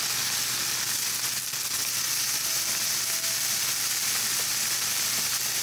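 Ham slices sizzling steadily in a frying pan, a loud, even hiss, with a few faint clicks over it.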